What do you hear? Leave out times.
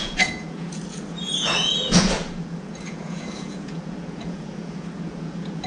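Small metal engine parts clinking and tapping as the cam chain and cylinder are handled on the cylinder studs.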